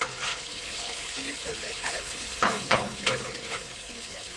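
Shredded hash browns and cheese sizzling on a Blackstone griddle's steel flat top while a metal spatula scrapes under the mixture and folds it over. The spatula's scrapes come as a few sharp strokes, a pair just after the start and a cluster around two and a half seconds in, over the steady sizzle.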